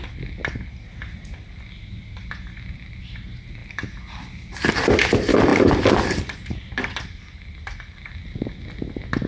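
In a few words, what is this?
dust mitt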